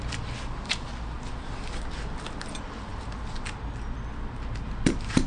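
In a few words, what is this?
leather boot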